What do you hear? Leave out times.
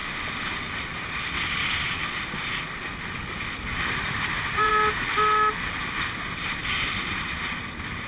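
Steady wind and water noise from a small boat on open water, with wind buffeting the microphone.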